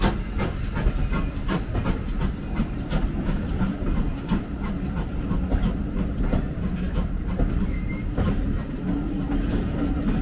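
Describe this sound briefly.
Steam tank locomotive pulling away with its train.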